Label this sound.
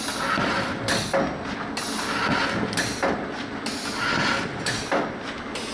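tube cutter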